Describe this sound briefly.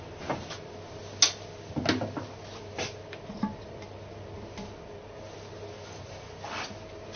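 Metal air-filter housing of a Trabant 601 engine being handled and fitted: scattered knocks and clicks.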